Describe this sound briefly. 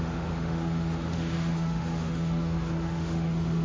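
Steady low hum of running shop equipment, with a few faint brief rubs of a gloved hand wiping excess marine sealant from around a new plastic thru-hull fitting on the hull.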